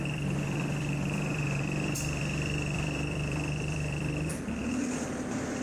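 Bus running, heard from inside the saloon: a steady low hum and a high steady whine that cut off about two-thirds of the way in, giving way to a tone that slowly rises in pitch.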